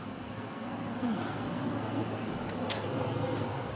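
A flying insect buzzing close by, its pitch wavering, over a steady low hum and a thin high steady drone. A single sharp click comes about three seconds in.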